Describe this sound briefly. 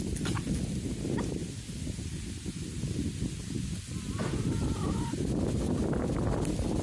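A flock of chickens clucking faintly.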